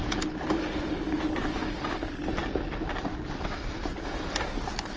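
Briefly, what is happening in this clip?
Mountain bike riding on a trail: a steady rush of tyre and wind noise with many small clicks and rattles from the bike.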